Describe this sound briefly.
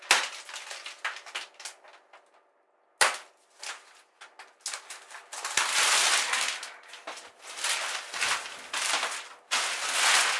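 Plastic wrapping on a new block of foam being slit with a knife and pulled off.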